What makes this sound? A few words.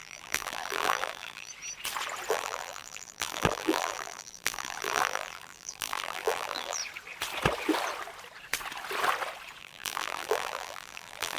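kayak paddle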